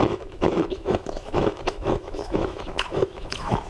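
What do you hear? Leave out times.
Crunching and chewing of frost-covered ice balls: a steady run of crisp crackles as the ice breaks between the teeth, with a few louder bites spread through.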